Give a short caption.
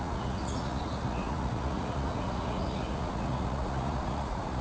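Outdoor ambience: a steady low background rumble with a few faint, short, high bird chirps scattered through.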